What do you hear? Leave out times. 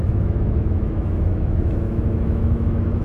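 Road noise inside a moving car's cabin at freeway speed: a steady low rumble of tyres and engine, with a faint steady hum running through it.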